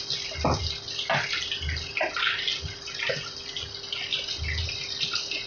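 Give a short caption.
Crumb-coated eggplant strips deep-frying in hot oil in a frying pan.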